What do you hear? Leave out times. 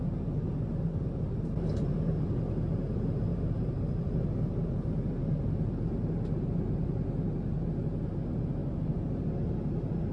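Steady cabin noise inside a Boeing 777-200ER in cruise, heard from an economy seat: a constant low rumble of engine and airflow noise.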